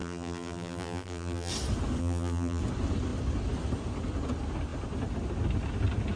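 Automatic car wash spraying foam and water over a car, heard from inside the closed cabin as a steady low rumble that builds slightly toward the end.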